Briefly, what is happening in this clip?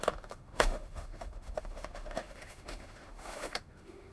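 Plastic wrapper on a pack of trading cards being torn open and crinkled: a run of sharp crackles and rips.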